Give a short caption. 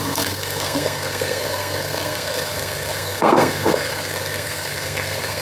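Blended tomato and pepper stew frying steadily in oil in a pot while pieces of cooked meat are added, with several sharp knocks against the pot.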